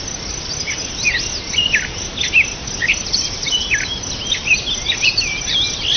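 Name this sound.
birds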